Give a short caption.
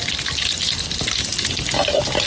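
Hot oil sizzling steadily in a blackened wok over a wood fire, with a metal ladle stirring in it in a few short spells.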